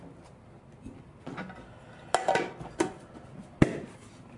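Several sharp clicks and light clattering knocks of small hard objects being picked up and set down on a workbench, about five separate hits with the loudest near the end.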